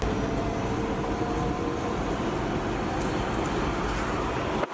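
A vehicle on the move: steady rumble of road and wind noise with a faint steady whine, cutting off abruptly near the end.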